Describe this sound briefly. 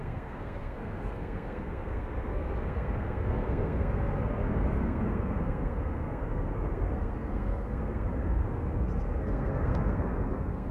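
Boeing C-17 Globemaster III's four Pratt & Whitney F117 turbofans at take-off power.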